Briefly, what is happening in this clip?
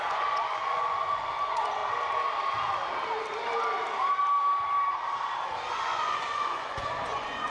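Indoor volleyball play in a gymnasium: sharp hits of the ball several times over.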